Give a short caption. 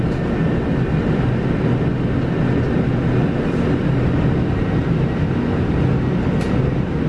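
Steady engine hum and road rumble inside a moving Kyoto City Bus.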